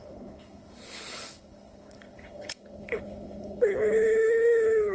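Domestic cat meowing: a breathy sound about a second in, a short chirp near three seconds, then one long, level meow lasting over a second near the end.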